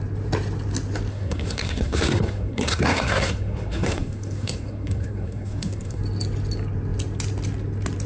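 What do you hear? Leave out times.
Scissors snipping through a stiff plastic blister pack around a padlock.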